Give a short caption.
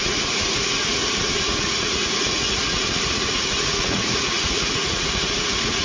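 Large vertical band sawmill running steadily as its blade saws lengthwise through a big log fed along the carriage.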